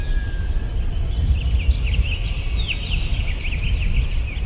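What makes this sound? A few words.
songbird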